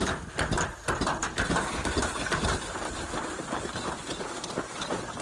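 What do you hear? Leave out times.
Toboggan sled running down a slide track: a steady rattling rumble.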